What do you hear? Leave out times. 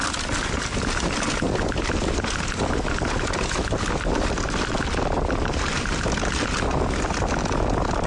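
Wind rushing over the microphone of a camera riding on a moving mountain bike: a steady low rumble, with light rattling and clicking from the bike running over the trail.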